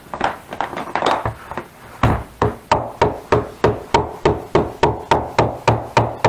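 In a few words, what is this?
hammer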